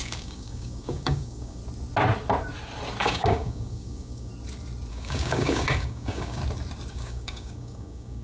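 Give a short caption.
Wooden spoon stirring and scraping chopped vegetables in a non-stick frying pan, with scattered knocks of the spoon against the pan, over a steady low hum.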